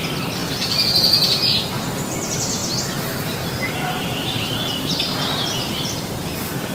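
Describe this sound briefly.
Several birds chirping and singing faintly over a steady low outdoor background noise.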